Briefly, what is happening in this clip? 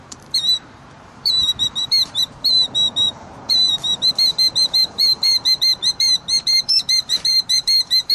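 Killdeer giving shrill alarm calls, first in bursts of quick notes with pauses between.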